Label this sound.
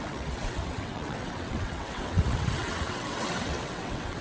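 ocean waves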